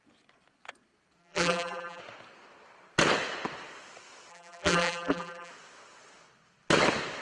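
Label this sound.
firework cake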